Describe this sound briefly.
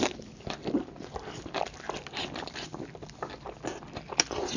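Close-miked eating of a double-patty bacon cheeseburger: biting, chewing and crunching, with many small wet clicks and smacks of the mouth.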